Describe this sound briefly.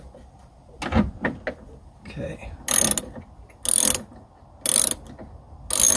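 Small hand ratchet on a long extension.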